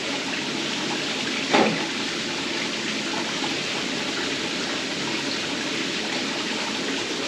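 Steady watery hiss of hot water simmering in an electric fry pan set up to steam fish, with one short knock about one and a half seconds in.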